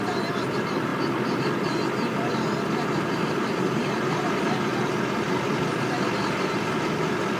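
A vehicle engine running steadily, a low even rumble with no change in pitch or level.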